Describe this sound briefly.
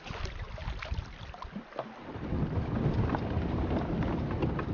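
Water rushing and splashing around a canoe running small riffles on a river, with wind buffeting the microphone.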